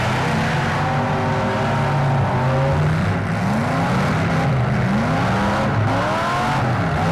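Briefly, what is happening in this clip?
Several demolition derby cars' engines revving hard at once, their pitches rising and falling over one another, loud throughout.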